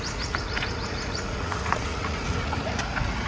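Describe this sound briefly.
Hyundai Grand i10 hatchback driving slowly over a rough, stony dirt track: a faint engine with small crunches and clicks from the tyres on stones.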